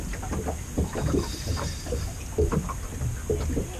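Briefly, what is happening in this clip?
Water lapping and slapping against the hull of a small boat in irregular knocks, over a low rumble.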